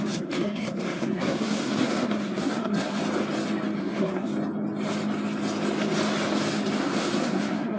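Jacket fabric rustling and rubbing against a phone's microphone as the phone is handled, in irregular scratchy strokes, over a steady low hum.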